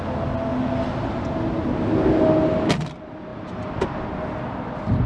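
Engine of a SnowDog tracked snow machine running steadily. It swells for a moment, then after a sharp click about halfway through it drops to a quieter, steady run.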